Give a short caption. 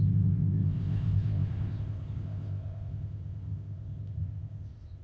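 A motor vehicle passing close by.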